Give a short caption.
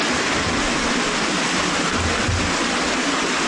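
Steady rush of fast-running mountain water, a waterfall and canyon stream.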